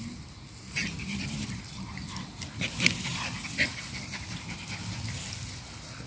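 Pinscher biting and chewing clover flower heads: faint rustling of stems and leaves with a few sharp snaps and crunches, the loudest about three seconds in.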